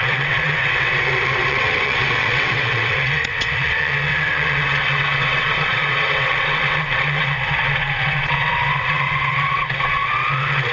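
Dirt modified race car's V8 engine heard from inside the cockpit, running hard in a race, its note rising and falling as the throttle comes on and off.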